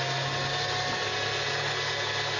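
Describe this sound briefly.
The right-hand Pratt & Whitney R-1830 radial engine of a C-47A Dakota turning over, its propeller spinning, with a steady mechanical whir and low hum that holds level throughout.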